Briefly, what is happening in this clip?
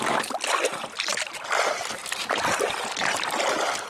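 Water splashing and lapping against the hull of an inflatable kayak being paddled down a river, in irregular small splashes.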